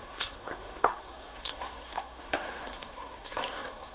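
Close-up chewing and mouth smacks of people eating spoonfuls of shawarma rice: a steady run of short, irregular clicks.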